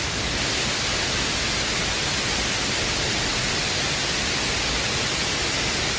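Steady rush of flowing mountain-stream water, an even hiss that does not change.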